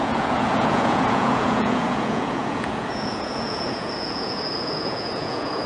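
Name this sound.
passenger train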